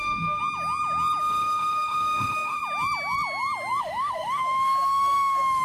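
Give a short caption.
Fire engine responding with its sirens.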